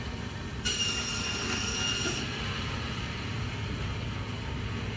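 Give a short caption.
Omega Foodtech meat band saw running with a steady hum.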